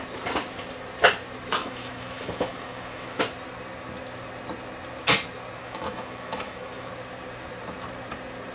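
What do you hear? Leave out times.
Irregular sharp clicks and taps of a small metal hand tool working on a circuit board as a new capacitor is fitted, over a faint steady hum.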